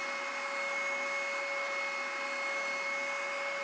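Oscillating spindle sander running at full speed with a steady whine, a wooden board held against its spinning, up-and-down sanding drum to smooth an interior curve.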